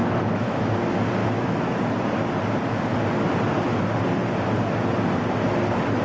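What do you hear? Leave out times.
MTR M-Train standing at an underground platform, giving a steady hum with several low tones.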